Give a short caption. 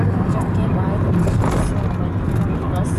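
Steady engine and road rumble of a car driving slowly in city traffic, heard from inside the cabin, with voices talking underneath.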